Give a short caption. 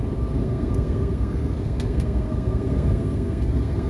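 Jet airliner cabin noise on final approach and landing.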